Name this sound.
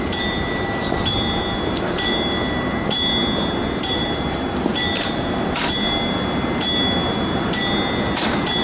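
crossing bell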